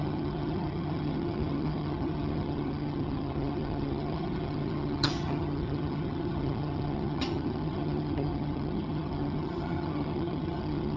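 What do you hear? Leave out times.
103 series electric train standing with the steady hum of its on-board equipment.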